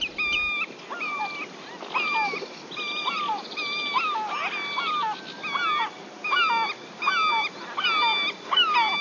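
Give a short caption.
A flock of birds calling.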